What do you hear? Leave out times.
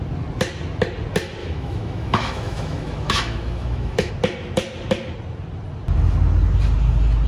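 About nine sharp knocks at uneven intervals over a steady low rumble.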